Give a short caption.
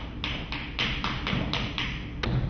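Dance shoes striking a stage floor in footwork: sharp heel and toe taps in short irregular runs with pauses between, each strike ringing briefly in the hall.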